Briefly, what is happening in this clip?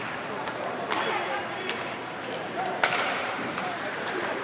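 Ice hockey in play in an indoor rink: skates scraping on the ice and several sharp clacks and thuds of sticks, puck and boards, over crowd chatter and a few shouts.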